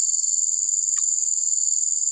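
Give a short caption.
Dense insect chorus.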